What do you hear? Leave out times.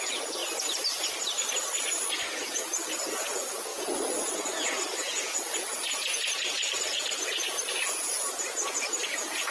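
Rural outdoor ambience.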